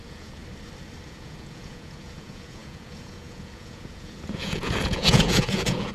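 Steady rush of water and spray along a kayak's hull as it is towed through a motorboat's wake, with the boat's outboard motor running faintly ahead. About four and a half seconds in, loud irregular knocks and rumbles as the kayak-mounted camera is grabbed and swung around.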